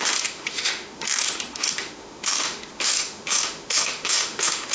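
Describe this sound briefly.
Screws being backed out of the plastic housing of a Saeco Talea Ring Plus espresso machine with a hand screwdriver.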